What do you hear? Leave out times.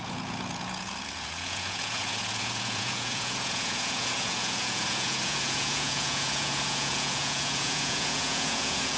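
Continental IV-1430 inverted V-12 aircraft engine running on a test stand through short open exhaust stacks, with a steady note.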